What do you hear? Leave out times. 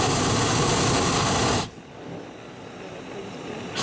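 Hot air balloon's propane burner firing in two blasts, each starting and stopping abruptly.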